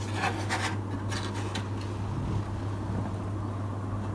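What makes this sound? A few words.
plastic model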